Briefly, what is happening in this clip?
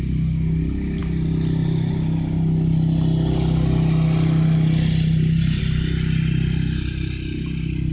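Motorbike engine running at a steady pitch.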